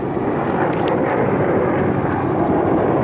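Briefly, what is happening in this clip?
Helicopter flying overhead, its rotor and engine noise loud and steady.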